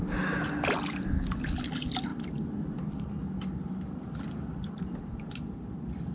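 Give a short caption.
Water dripping and splashing at the boat's side, with scattered small clicks and rustles from handling a small grouper and fishing tackle over the rail, all over a faint steady low hum.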